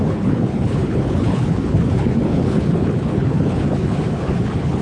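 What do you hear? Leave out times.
Wind buffeting the microphone over the steady rush and slap of choppy water along the hull of a small outrigger boat under way.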